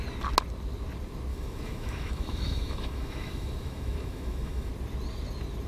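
Steady low wind rumble on the microphone, with a single sharp click about half a second in and a few faint high chirps.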